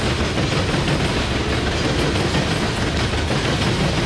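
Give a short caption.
Loaded CSX coal hopper cars rolling past at close range: a steady, loud rumble and clatter of steel wheels on the rails.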